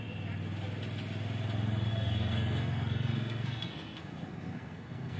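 A motor vehicle's engine running, building to its loudest between about one and a half and three and a half seconds in, then dropping back.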